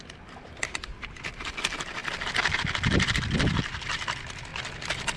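Metal pliers clicking and scraping as a hook is worked out of a sheepshead's mouth: a string of small sharp clicks, with a heavier rustle and a couple of low thumps about two and a half to three and a half seconds in.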